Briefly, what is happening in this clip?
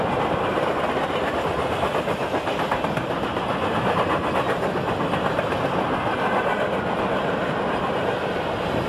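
Double-stack intermodal freight train rolling past at steady speed, its railcar wheels clattering over the rail.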